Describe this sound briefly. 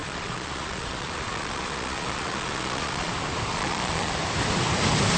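Heavy ocean surf breaking on a beach.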